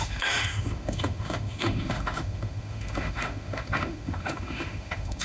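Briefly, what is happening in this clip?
Close-miked chewing and biting of chicken wings: irregular wet mouth clicks and small crunches, with a couple of sharper, louder clicks, over a low steady hum.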